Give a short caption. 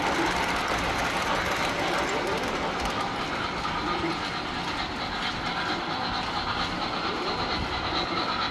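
Tinplate model trains running on three-rail track.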